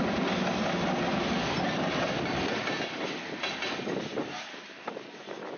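Covered hopper cars of a freight sand train rolling past, steel wheels rumbling on the rails. Past the middle the sound fades as the last car moves away, leaving a few separate wheel clicks near the end.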